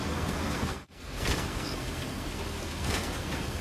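Bus engine and road noise heard from inside the cab while driving, a steady low rumble. It cuts out abruptly for a moment about a second in, then carries on.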